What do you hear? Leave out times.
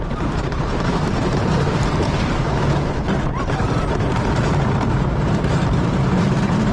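A wooden roller coaster train running along its track: a steady heavy rumble and rattle of the wheels, with wind buffeting the ride-mounted camera's microphone.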